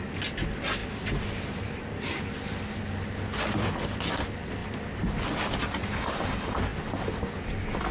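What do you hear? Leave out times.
Boots scuffing and knocking on an ice-fishing house floor, with clothing rustling. A steady low hum runs underneath.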